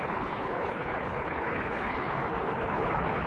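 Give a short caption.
Heavy jet airliner engines on landing approach: a steady rumble with a whine that slowly falls in pitch as the aircraft passes.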